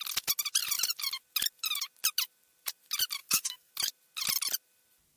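Marker pen squeaking on paper in a quick run of short, high-pitched strokes as lines are drawn, stopping a little before the end.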